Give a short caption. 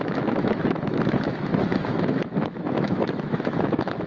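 Many fireworks going off at once: a constant din of overlapping bangs, pops and crackles, with no let-up.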